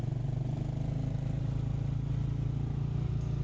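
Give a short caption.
Motorcycle engine of a passenger tricycle running steadily at cruising speed, heard from inside the sidecar, with a loud, even drone.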